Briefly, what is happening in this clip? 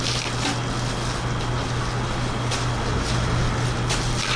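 Kitchen knife slicing banana and kiwi on a plastic cutting board.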